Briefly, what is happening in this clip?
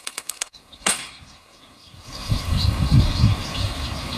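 Sledgehammer striking the tops of steel pipes to drive them through a diamond pier's concrete head into the ground.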